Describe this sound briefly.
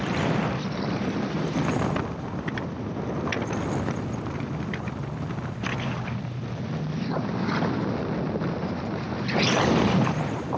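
Gyroplane in cruising flight.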